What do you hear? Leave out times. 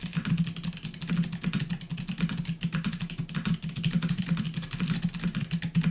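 Fast typing on a 60% mechanical keyboard (DZ60 in a Tina-C case) with Kailh Box Navy clicky switches: a dense stream of really loud, sharp clicks, one per keystroke.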